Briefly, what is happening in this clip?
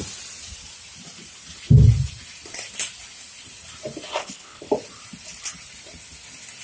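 Sliced onions, green chilies and garlic sizzling as they fry in coconut oil in a pan, a steady high hiss.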